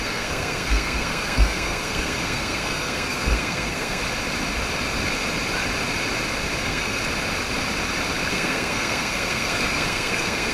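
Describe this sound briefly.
Steady rushing of whitewater in a river rapid.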